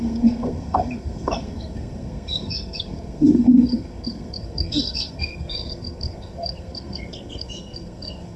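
Wheels of a departing passenger train clicking over the rail joints, the clatter fading away within the first second and a half. Then repeated high chirps go on, with a brief low thump about three and a half seconds in.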